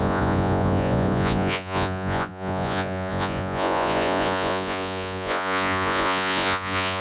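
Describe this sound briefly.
Skateboard wheels rolling over rough street pavement. Sharp clacks from the board, tail pops and landings, break in several times across a run of short clips.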